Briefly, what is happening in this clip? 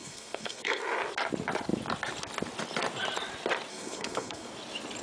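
Scattered sharp clicks and light taps of multimeter test probes and leads being handled and set against a battery-pack connection.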